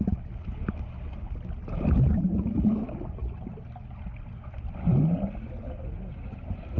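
Muffled water and bubbling heard from below the surface of a swimming pool as a child swims underwater, with a low rumble and little treble. It swells louder twice, about one and a half and four and a half seconds in.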